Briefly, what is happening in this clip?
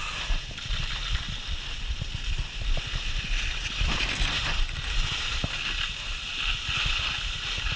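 Skis sliding and scraping over packed snow on a downhill run, a steady hiss, with wind rumbling on the microphone.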